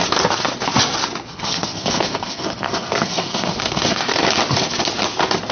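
Thin paper instruction sheet being unfolded and handled, a dense crinkling and rustling that dies down near the end.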